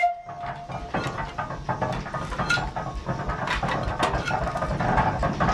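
A 1908 steam donkey logging engine working, with irregular clanks and knocks from its machinery over a steady rush of noise. A brief pitched whistle tone sounds right at the start.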